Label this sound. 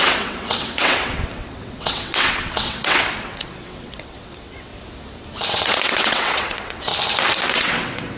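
airsoft gun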